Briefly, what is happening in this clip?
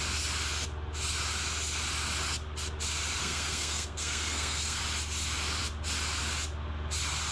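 Air spray gun spraying a coat of sealer.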